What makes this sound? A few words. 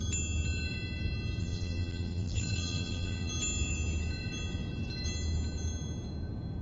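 chimes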